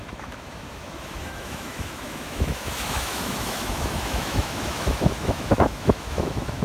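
Waves washing in, with wind on the microphone, then a quick run of splashes from about four and a half seconds in as a surfer's hands paddle a longboard through the water close by.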